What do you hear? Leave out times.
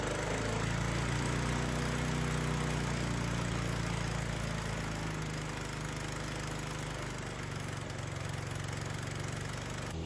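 Talon four-stroke walk-behind lawnmower engine running.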